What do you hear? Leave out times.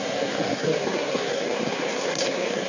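Steady mechanical hum of a machine running in the background, with scattered light taps and clicks of a steel square and ruler being set on the wood and a marker drawn along it.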